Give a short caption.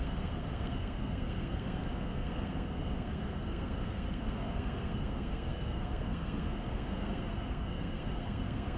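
Steady underwater ambient noise picked up by a submerged camera: a constant low rumble with hiss above it and faint steady tones running through, unchanging throughout.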